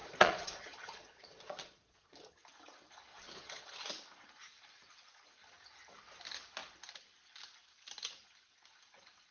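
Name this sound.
water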